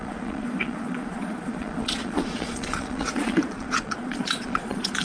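Close, irregular sharp clicks and crunches, a couple to a few a second, starting about two seconds in over a low steady hum.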